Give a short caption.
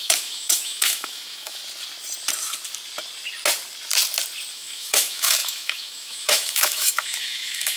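Large knife chopping into the husk of a green coconut on a wooden stump.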